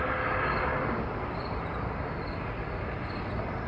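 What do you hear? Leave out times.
Crickets and other night insects chirping.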